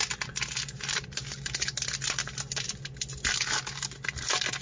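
Baseball card pack wrapper being torn open and crinkled by hand: a quick run of crackles, with louder rips about three and a half and four and a half seconds in.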